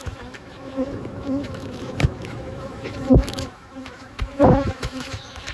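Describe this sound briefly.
Honey bees buzzing around an open hive, a steady low hum. Several sharp thumps cut across it.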